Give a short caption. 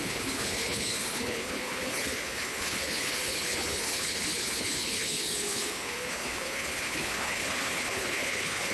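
Steady mechanical hiss and whirr of running machinery, with a faint hum that wavers slowly in pitch throughout.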